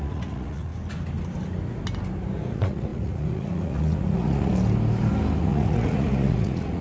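A low, steady engine rumble that swells through the middle, with one sharp clink about two and a half seconds in.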